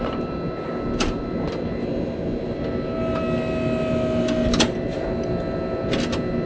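Hydraulic pump of a 40-ton forging press built on an ironworker, running with a steady hum. A higher, strained note comes in for a second or two about halfway through as the press works the hot bar. Three sharp metallic knocks sound, the loudest about four and a half seconds in.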